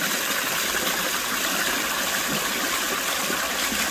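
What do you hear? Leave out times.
Water from an artesian spring splashing down over rocks in a small cascade: a steady, unbroken rush.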